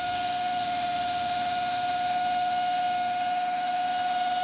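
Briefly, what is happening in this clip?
Electric polisher running at low speed with a wool compounding pad on a painted panel: a steady motor whine that sags briefly in pitch a few times.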